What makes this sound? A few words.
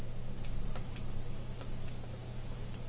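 ticking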